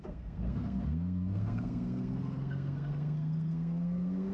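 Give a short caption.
Race car engine heard from inside the cabin, cruising steadily.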